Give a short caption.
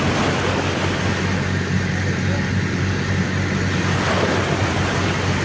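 Tractor engine running steadily as it hauls a beach seine net, a constant low hum over the wash of breaking surf.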